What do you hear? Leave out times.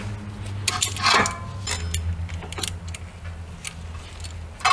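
Sharp metallic clinks and ticks of rusted rear brake caliper hardware being worked with hand tools to free the parking brake cable.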